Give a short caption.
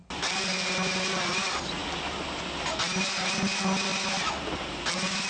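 A few light knocks.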